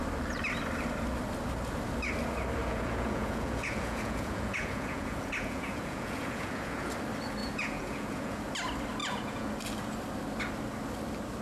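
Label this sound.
crow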